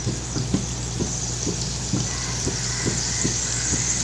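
Gulab jamun dough balls frying in hot vegetable oil in an iron kadai: a faint sizzle with light ticks that grows louder over the second half as more balls go into the oil.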